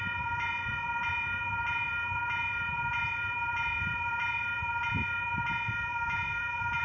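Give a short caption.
Railway level crossing alarm bells ringing on a steady, even beat.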